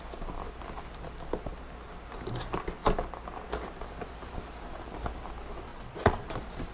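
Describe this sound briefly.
Cardboard kit boxes being handled: scattered light knocks and scrapes as the boxes are lifted and shifted.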